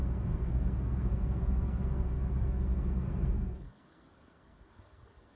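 A car driving along a highway: steady low road and engine rumble. It cuts off abruptly about three and a half seconds in, leaving only a faint outdoor background.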